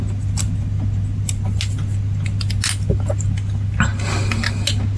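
Hobby knife blade scraping and clicking on a plastic miniature part as mould lines and sprue nubs are cleaned off: faint, scattered small scrapes and clicks, the sharpest click a little under three seconds in and a longer scratchy scrape about four seconds in.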